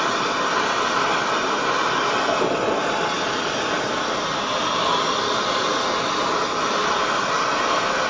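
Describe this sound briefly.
Handheld gas torch burning with a steady hiss, heating a rear oil gallery plug in a small-block Chevy engine block to expand the metal around it and loosen it.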